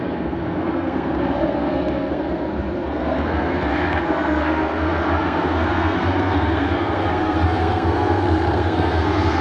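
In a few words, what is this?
racing motorcycles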